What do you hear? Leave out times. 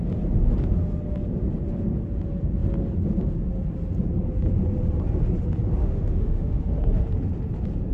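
Seoul subway Line 2 train running, heard from inside the car: a steady low rumble of wheels on the rails under a thin motor whine that slowly falls in pitch as the train slows.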